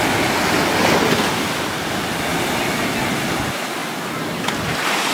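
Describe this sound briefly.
Ocean surf breaking on a sandy beach and washing up the shore.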